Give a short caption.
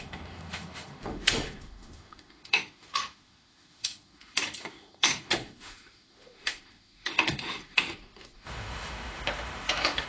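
Irregular knocks, clunks and clicks of hand tools, a wrench and a ratchet, working on a Yamaha Wave Blaster jet ski's two-stroke engine.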